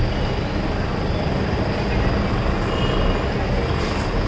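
Steady low rumble and hiss of background noise, with no distinct events.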